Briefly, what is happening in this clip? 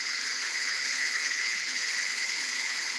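HO-scale model diesel locomotive running steadily around a plastic-roadbed track, its electric motor, gears and wheels making an even whirring hiss.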